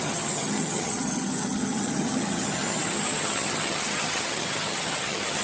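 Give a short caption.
Turbocharged diesel truck engine, with a newly fitted turbocharger, revved hard and held at high revs.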